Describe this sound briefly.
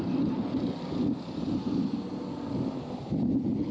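BriSCA Formula 1 stock cars' V8 engines running steadily together, a continuous low drone.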